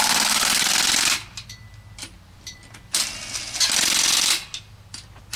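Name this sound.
impact wrench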